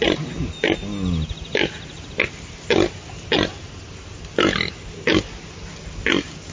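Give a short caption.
Tamworth pigs grunting.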